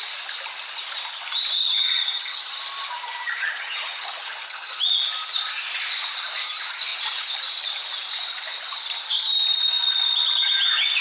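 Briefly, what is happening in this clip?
A chorus of many wild birds singing, with overlapping chirps, trills and whistles throughout.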